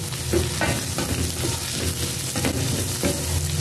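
Garlic and onions sizzling in hot oil in a frying pan as they sauté, with a wooden spatula stirring and scraping the pan a few times.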